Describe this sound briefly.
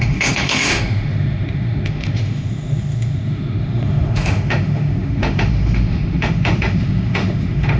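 Hard polycarbonate bag-hanger keychain being handled, its hook pulled out of the disc: sharp plastic clicks and light clatter.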